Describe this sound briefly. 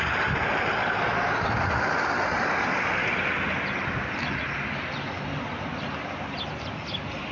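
Steady outdoor background noise that slowly fades.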